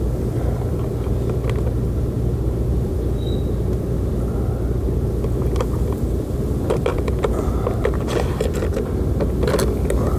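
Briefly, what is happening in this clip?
Freight train's cars rolling slowly through the yard: a steady low rumble.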